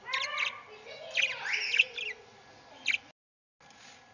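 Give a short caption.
Budgerigars chirping: many short, high chirps scattered throughout.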